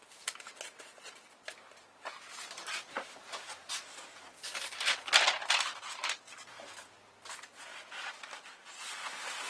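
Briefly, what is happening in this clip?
Sheets of paper being handled by hand: sliding, rustling and rubbed flat as endpapers are folded and aligned, in irregular bursts with a couple of sharp taps.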